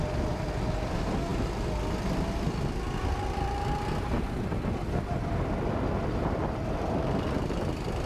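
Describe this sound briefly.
A 9-horsepower go-kart engine running hard under load, heard from on board. Its pitch rises and falls as the throttle is worked through the corners, over a steady dense rumble of engine, tyre and wind noise.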